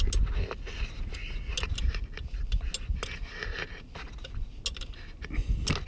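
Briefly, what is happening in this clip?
Parts of a motorcycle radiator guard, its screws and hand tools being handled during fitting: irregular metallic clicks, clinks and knocks with a few low thumps.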